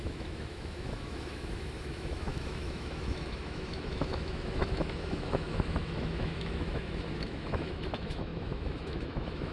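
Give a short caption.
Steady rumble of a road vehicle in motion, engine and tyre noise, with wind rushing over the microphone.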